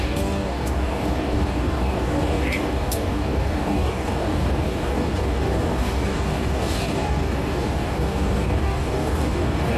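Steady drone of running engine-room machinery. A few short metallic clinks from a ring spanner on the rocker arm nuts come at the start, about three seconds in and about seven seconds in.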